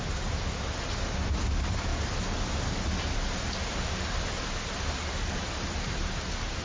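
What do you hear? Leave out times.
Thunderstorm.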